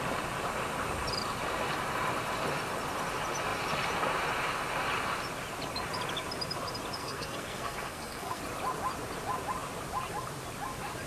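Water splashing and sloshing as elephants wade through a waterhole, fading after about five seconds. Small birds then chirp in quick, short, high notes to the end.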